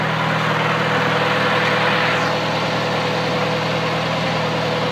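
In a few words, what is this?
tractor engine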